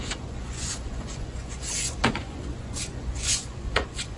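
Folded paper triangles being set down and slid across a tabletop: soft paper rustles and light taps, several in a row.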